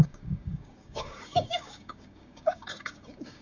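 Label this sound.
laughter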